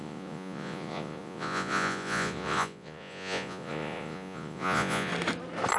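Polystyrene foam insulating panels being handled on a beehive lid, with short bursts of scraping and rustling and a sharp click about two and a half seconds in, over a steady low hum.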